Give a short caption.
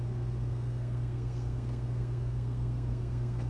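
Steady low mechanical hum, like a fan or similar machine running in the room.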